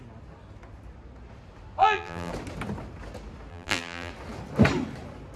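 A short shouted call, then two sharp knocks about a second apart, the second one the loudest and deepest.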